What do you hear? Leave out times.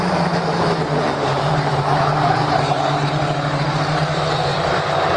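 A pack of pony stock race cars running around an asphalt oval, their four-cylinder engines making a steady, blended drone that shifts a little in pitch as the field passes.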